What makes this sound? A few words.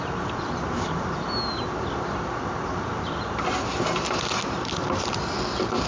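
outdoor ambience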